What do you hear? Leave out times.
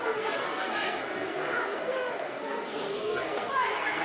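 Indistinct chatter of many voices at once, children's voices among them.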